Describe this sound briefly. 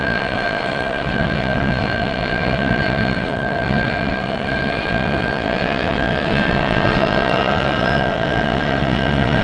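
Two Aurizon GWB-class diesel-electric locomotives pulling away with a container train: a steady diesel drone with high whining tones.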